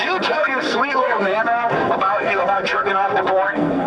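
Speech: a man talking through a handheld microphone and portable loudspeaker, with other voices overlapping.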